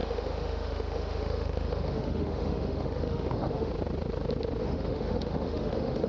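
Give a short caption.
Kenroy 36-inch spinner ceiling fan running very fast on its high speed: a steady motor hum under the rush of air from the blades.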